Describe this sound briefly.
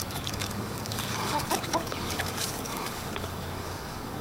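Small scissors of a Victorinox Huntsman Swiss Army knife snipping duct tape.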